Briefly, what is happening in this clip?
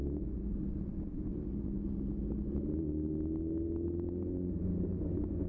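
Superbike engine running under load while riding off.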